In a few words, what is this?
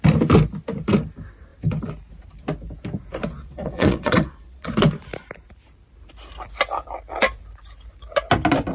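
washing machine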